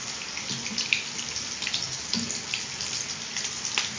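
Potato patties shallow-frying in hot oil in a pan: a steady sizzling hiss full of small crackles and pops. A sharper click about four seconds in.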